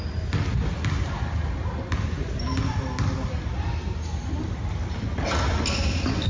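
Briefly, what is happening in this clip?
Basketball bounced on a hardwood gym floor, a series of separate thuds, over voices in the echoing gym.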